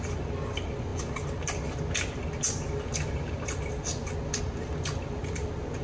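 Scattered small wet clicks and smacks of eating chicken wings by hand, fingers tearing meat off the bone, over a low steady hum.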